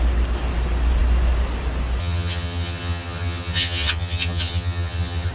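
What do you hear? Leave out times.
Small handling noises of a replacement bumper gastrostomy tube and stylet being worked into the stoma: light rustling and little clicks.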